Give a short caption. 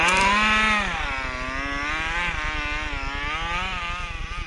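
27cc two-stroke gas engine of a 1/5-scale FG RC buggy revving up and down continually, its pitch rising and falling with the throttle.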